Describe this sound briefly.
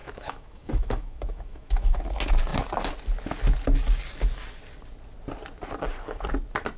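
Plastic shrink-wrap crinkling and tearing as sealed trading-card boxes are unwrapped and handled, in irregular bursts with short knocks between them.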